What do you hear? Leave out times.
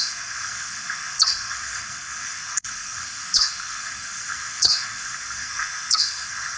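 Red bat (Myotis rufoniger) calls.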